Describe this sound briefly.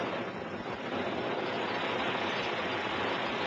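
Piper Super Cub floatplane's air-cooled flat-four engine and propeller running steadily.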